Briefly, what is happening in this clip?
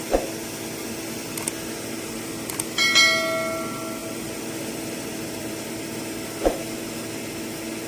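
Crane truck's engine running steadily while steel well pipes and clamps are handled.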